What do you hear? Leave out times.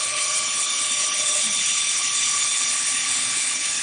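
Stepper motors of an XTOOL D1 Pro diode laser engraver whining steadily as the gantry moves the laser head around the frame outline of the job, with a high hiss over the whine.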